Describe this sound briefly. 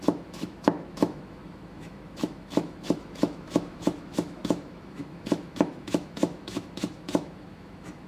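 Chef's knife slicing green chilli peppers into thin rings on a plastic cutting board.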